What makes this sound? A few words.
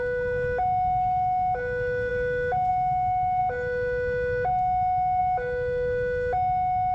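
crossing siren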